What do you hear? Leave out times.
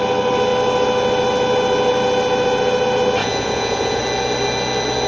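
Stepper motors of a Creality CR-10S 3D printer converted into a bioprinter, whining steadily as they drive the syringe print head through a print.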